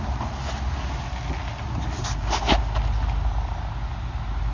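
Low steady hum of a 1950s vacuum-tube television set warming up after power-on, with a few light clicks and knocks about two and a half seconds in. A thin, very high whine comes in near the end.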